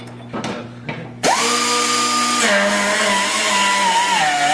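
A pneumatic grinder on an air hose spins up about one and a half seconds in, with a whine that rises fast and holds steady. It then drops in pitch and wavers as it bites into the steel sill and floor panel, grinding it and throwing sparks. A few light knocks come before it starts.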